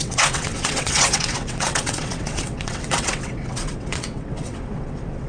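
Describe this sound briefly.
A foil trading-card pack wrapper being torn open and crinkled by hand, in a quick run of sharp crackles.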